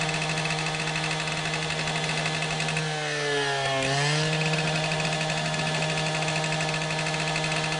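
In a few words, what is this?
cut-off saw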